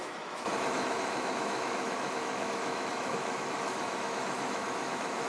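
Fishing boat's engine running steadily, a constant drone that sets in abruptly about half a second in.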